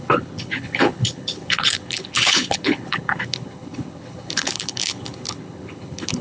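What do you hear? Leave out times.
A kitten's fur and face brushing and rubbing against the microphone, heard as a string of short, scratchy rustles with a few sharp clicks between them.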